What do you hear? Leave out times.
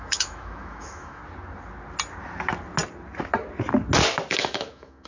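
Scattered light taps and knocks from cats moving about.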